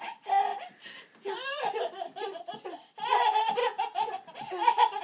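A baby laughing in short, repeated high-pitched bursts.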